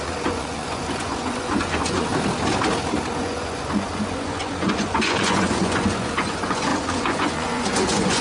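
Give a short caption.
Hyundai crawler excavator's diesel engine running steadily while it loads brick demolition rubble into a steel dump-truck bed.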